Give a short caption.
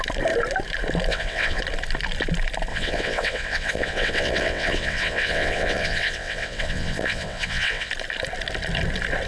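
Water sloshing and gurgling heard through a camera held underwater, muffled, with a low rumble and many scattered small clicks and crackles.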